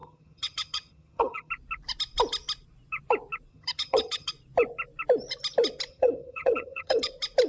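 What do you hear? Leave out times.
Bird-lure recording of common moorhen and watercock calls.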